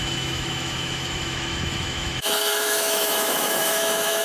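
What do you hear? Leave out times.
John Deere 1025R compact tractor's three-cylinder diesel running steadily while its PTO-driven flail mower cuts grass.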